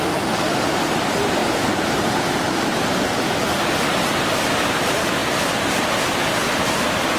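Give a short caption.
River rapids: white water rushing steadily over rock ledges.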